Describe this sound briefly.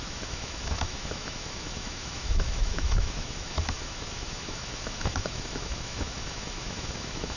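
Steady hiss from an open microphone with several sharp, scattered clicks of a computer mouse.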